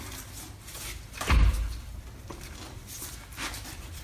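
A single dull thump about one and a half seconds in, then a few light knocks, as a CV half shaft is worked out of a rear differential by hand.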